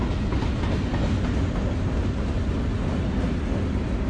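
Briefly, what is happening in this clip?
Freight train cars rolling past steadily, the wheels clicking over the rail joints under a continuous low rumble.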